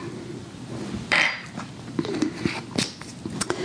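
Light kitchen handling sounds as a measuring cup and a glass vinegar bottle are moved about over a countertop: a brief hiss about a second in, then a few scattered light clicks and taps.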